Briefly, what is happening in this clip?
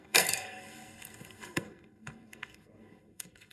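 Small hard objects clicking and clinking on a tabletop as hands rummage through nail-art samples.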